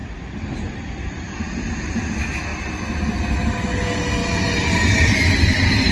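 SBB double-deck train approaching and running alongside the platform. Its rumble and wheel noise grow steadily louder, with a faint whine above them.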